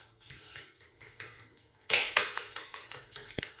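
Fork beating eggs and milk in a plastic bowl: quick repeated strokes, light at first and louder from about two seconds in.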